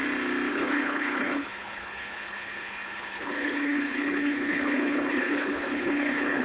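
Wood lathe spinning a magnolia blank while a gouge cuts into it near the bottle's neck, giving a steady pitched hum of tool on wood. The cut stops about one and a half seconds in, leaving only the quieter running lathe, and starts again about two seconds later.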